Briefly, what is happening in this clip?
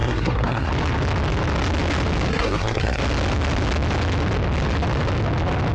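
Aerial fireworks bursting in quick succession, their booms and crackles running together into a continuous loud rumble that keeps the microphone near full scale.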